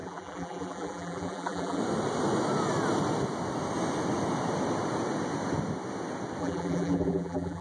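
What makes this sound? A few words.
ocean waves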